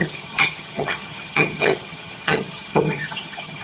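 Wooden spatula scraping and stirring in a metal wok of beef stew: a string of about seven short scrapes, irregularly spaced, roughly one every half second.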